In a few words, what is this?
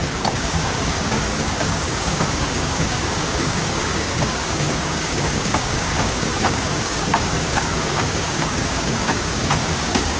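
hiss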